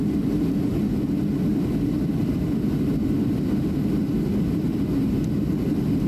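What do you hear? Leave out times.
Steady cabin noise of a Boeing 737-700 in flight: its CFM56-7B turbofan engines running and air rushing past the fuselage, heard from a window seat beside the engine, a low, even drone with no change.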